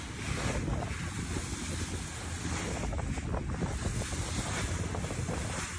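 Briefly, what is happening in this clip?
A boat running fast over open sea: wind buffets the microphone over the rush of water and spray off the hull, as a steady, dense noise.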